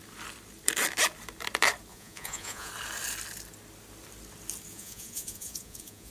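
A plastic character-shaped case being handled and opened, with a quick cluster of sharp clicks and scrapes about half a second in, followed by a soft rattling hiss as iridescent flakes are shaken out of it onto a glass dish of white slime.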